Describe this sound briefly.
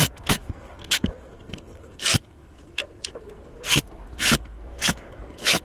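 About a dozen short, sharp scrapes at irregular intervals, like something rasping or sliding across a plywood subfloor.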